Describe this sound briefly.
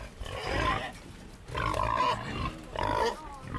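Pig grunting in a rapid string of short calls.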